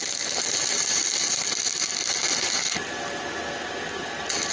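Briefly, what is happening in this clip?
Stick (arc) welding on a metal pipe.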